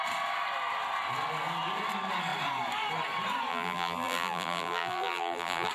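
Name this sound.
crowd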